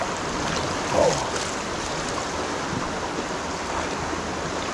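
Shallow creek water running steadily over rocks and riffles. About a second in there is a short, brief human voice sound.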